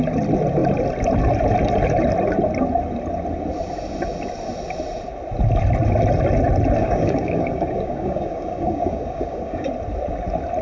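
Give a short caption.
Scuba diver breathing through a regulator underwater.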